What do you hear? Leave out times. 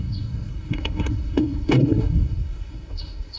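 Small clicks and taps of little silver screws being handled and set by hand into pilot holes in wooden roof slats.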